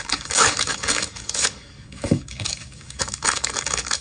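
Trading cards and a pack wrapper being handled: the wrapper crinkling and tearing as the pack is opened and cards are flicked through, in a few short sharp rustles with a quieter stretch in the middle.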